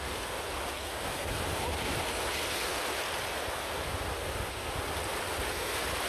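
Ocean surf breaking and washing over the shallows in a steady rush, with wind gusting on the microphone as a low rumble.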